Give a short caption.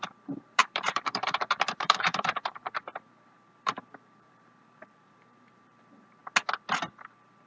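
Typing on a computer keyboard.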